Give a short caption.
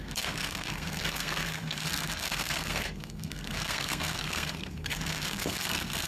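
A packaging bag crinkling and rustling in uneven bursts as a diamond-painting drill pen kit is pulled out of it.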